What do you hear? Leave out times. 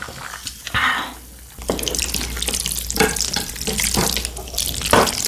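Creamy spaghetti being stirred and tossed with wooden chopsticks, a dense run of wet, sticky squelches and clicks. It is preceded by a few faint sips and swallows of iced cola.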